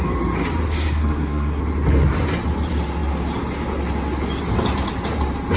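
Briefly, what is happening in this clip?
Natural-gas garbage truck engines running with a steady low rumble as the trucks move slowly along the street, with a few short knocks.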